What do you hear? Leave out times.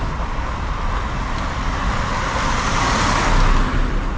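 A car passing by.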